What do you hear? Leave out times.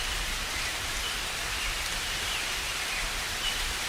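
Light, steady rain falling.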